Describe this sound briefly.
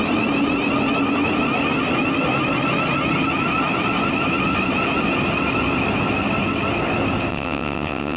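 Thameslink Class 700 electric multiple unit moving through the station.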